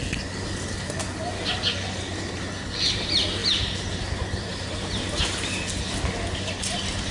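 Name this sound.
birds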